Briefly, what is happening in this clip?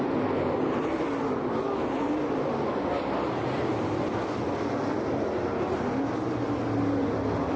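A pack of dirt late model race cars with V8 engines running at speed around a dirt oval. It is a loud, continuous blare whose pitch rises and falls as the cars pass and change speed through the turn.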